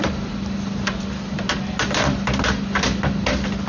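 Metal sliding lids of an ice cream freezer cart being lifted out of and set back into their tracks: irregular clicks and light knocks of metal on metal, several a second at times.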